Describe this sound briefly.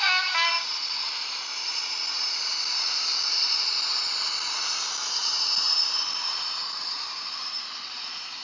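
Hornby HM7000 DCC sound decoder playing a Class 56 diesel locomotive sound through a model's small speaker, with no deep bass.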